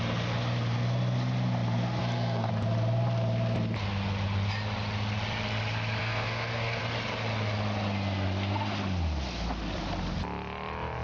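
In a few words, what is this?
vehicle motor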